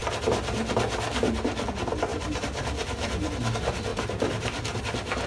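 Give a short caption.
Shaving brush scrubbing wet shaving-soap lather onto the face, a quick steady rubbing of wet bristles against skin and lather.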